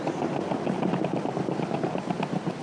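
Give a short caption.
Skateboard wheels rolling over a tiled stone pavement: a steady rumble broken by rapid clicks as the wheels cross the tile joints.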